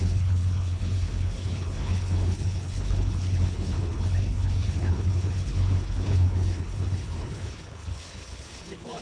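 A steady, loud low drone from a ship, either the fishing boat's engine or a cruise ship's horn, that drops away about seven and a half seconds in.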